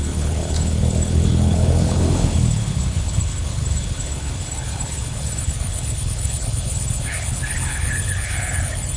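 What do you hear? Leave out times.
Baitcasting reel's spool whirring out on a cast.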